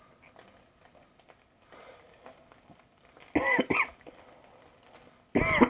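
A person coughing twice, about two seconds apart, with a quiet stretch before. The cough is that of someone who is unwell.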